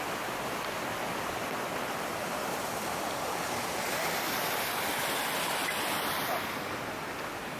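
A steady, even rushing noise with no clear pitch, swelling slightly a little past halfway and easing off near the end.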